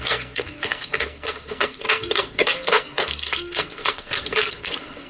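Metal spoon scraping and clicking against a sieve as tamarind pulp is pressed through it: a fast, irregular run of sharp ticks.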